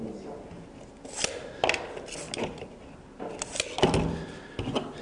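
Clicks, taps and rustling from plastic drip tubing and a razor knife being handled on a tabletop, with a louder knock about four seconds in.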